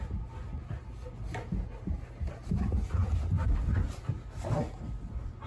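Australian Shepherd panting and scrambling about in play, with a run of soft low thumps on the carpeted floor about three to four seconds in.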